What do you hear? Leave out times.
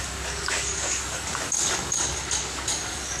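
Husky panting quietly.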